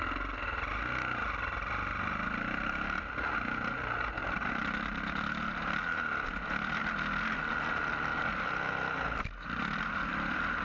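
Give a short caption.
Yamaha YZ450F's 450 cc four-stroke single-cylinder motocross engine under way, revving up and down as the bike is ridden around the track, heard from a camera on the bike with wind rumble on the microphone.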